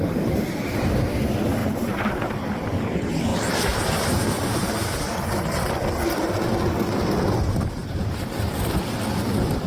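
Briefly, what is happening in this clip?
A ute driving across grass and gravel, towing plastic kayaks on a rope. Its running and the rough rumble of the tow over the ground are heard under heavy wind buffeting on the microphone.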